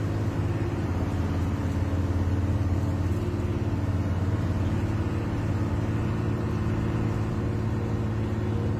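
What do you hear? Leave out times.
A Hino 1J bus's diesel engine running at highway speed, heard from inside the front of the bus. It is a loud, steady engine drone whose pitch drifts a little as the bus holds speed on the road.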